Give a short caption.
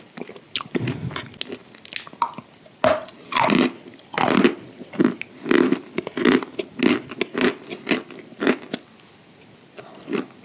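Close-miked eating of a thick cream with crumbled nuts: steady wet chewing with many small mouth clicks and crunches.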